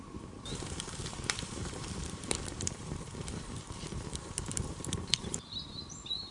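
Wood campfire crackling, with many sharp pops and snaps, starting suddenly just under a second in and dropping away about five seconds in. A few faint, short high chirps follow near the end.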